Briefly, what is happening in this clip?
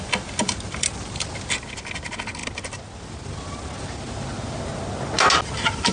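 Metal hand tools being handled while working on a scooter: scattered clinks and short rattling clatters of a ratchet, sockets and bolts.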